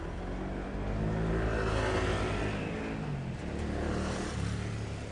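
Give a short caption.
Street traffic heard from a bicycle: motor vehicles passing close by over a steady low rumble.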